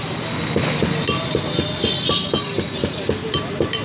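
Rhythmic knocking, about four knocks a second, as green mango is mashed and mixed by hand in a container for am vorta.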